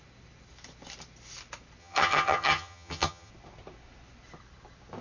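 A quick run of about five sharp knocks a little over two seconds in, then one more a second later: cards being handled and knocked against the tabletop.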